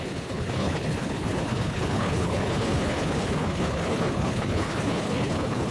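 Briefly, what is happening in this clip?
Loud, steady rushing roar of a big whitewater waterfall and rapid pouring over rocks.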